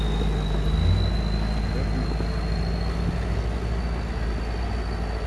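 Toyota 4x4 trial truck's engine running at low revs as it crawls over a muddy track, a steady low drone that eases off slightly as the truck moves away.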